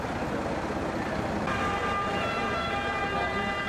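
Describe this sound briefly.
Parade vehicles passing slowly with engine noise and crowd chatter.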